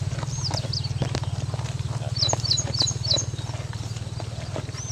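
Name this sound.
bird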